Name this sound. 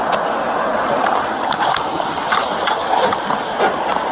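background noise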